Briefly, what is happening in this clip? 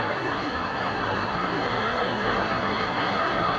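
SWM RS650R single-cylinder enduro motorcycle riding on a gravel road, engine running under way with wind rushing over the action-camera microphone.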